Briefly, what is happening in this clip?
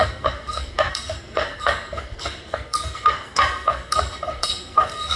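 Green papaya salad being pounded and tossed in an earthenware mortar.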